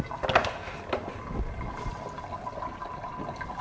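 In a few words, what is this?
running water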